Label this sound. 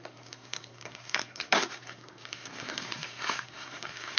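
plastic mailer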